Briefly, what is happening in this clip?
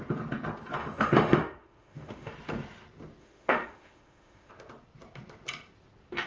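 Plywood jig parts and a hardwood strip being set down and slid on a workbench, with metal bolts and washers clinking. The sound is irregular knocks and clicks.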